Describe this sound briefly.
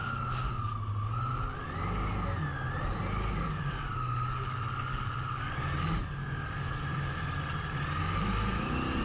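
Big-block Chevy V8 jet boat engine running at speed.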